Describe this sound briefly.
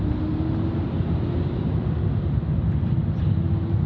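Steady outdoor vehicle noise: a low rumble with a faint, steady engine hum that rises slightly in pitch.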